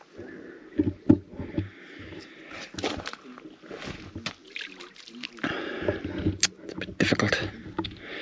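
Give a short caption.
Stones skimmed one after another across a calm tarn: short sharp knocks and brief splashes each time a stone strikes the water, with quiet gaps between throws.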